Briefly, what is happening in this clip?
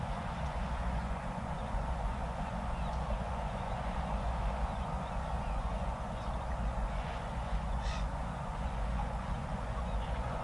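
A steady low outdoor rumble, with a few short crow-like bird calls over it.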